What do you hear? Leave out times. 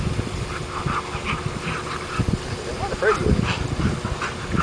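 Two Rhodesian Ridgebacks play-wrestling.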